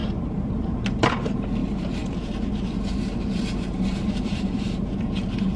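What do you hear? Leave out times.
A few soft clicks of chewing and mouth noises from a bite of crispy fried chicken, over the steady cabin hum of a car running.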